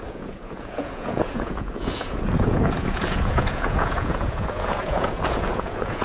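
Wind buffeting the microphone over the rumble and rattle of a mountain bike descending a dry, rocky trail: tyres running over loose dirt and stones, with scattered small knocks from the bike. It gets louder about two seconds in.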